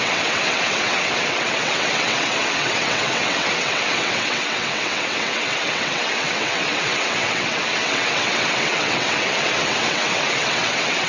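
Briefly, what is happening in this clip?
Heavy rain pouring down in a steady, dense hiss, with no let-up.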